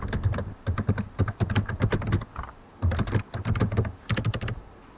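Typing on a computer keyboard: rapid runs of keystrokes with short pauses between them.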